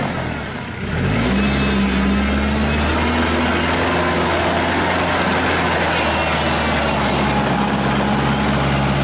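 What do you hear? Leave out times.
Kubota L4740 compact tractor's diesel engine running as it drives.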